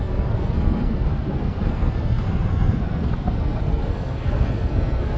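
Wind noise from hang glider flight: the airflow buffets the wing-mounted camera's microphone in a steady low rumble with no breaks.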